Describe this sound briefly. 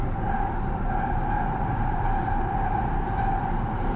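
Nuremberg U-Bahn DT3 automated metro train running through a tunnel, heard from the front of the car: a steady rumble of wheels on rails.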